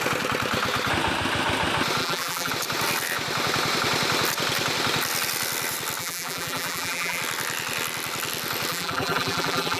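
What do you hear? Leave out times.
Stationary single-cylinder diesel engine running steadily with a rapid, even beat as it belt-drives a table saw.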